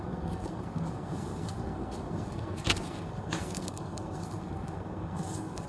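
Paper wrapper of a cone ice cream crinkling as it is handled and turned in the fingers, with a few sharp crackles, the loudest about three seconds in, over a steady background hiss.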